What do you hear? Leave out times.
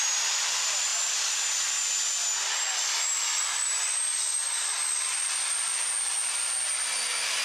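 Super stock diesel 4x4 pulling truck at full power hauling the sled, its engine running loud and dense.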